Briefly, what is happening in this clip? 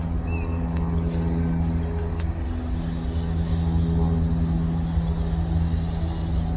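Diesel freight locomotive engine running steadily: a deep, even hum at a constant pitch.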